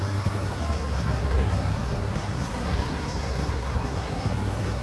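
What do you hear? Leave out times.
Steady outdoor background noise with a low, wavering rumble.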